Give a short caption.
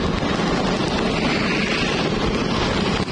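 Wind buffeting the microphone of a camera on a moving bicycle, with road traffic passing close by.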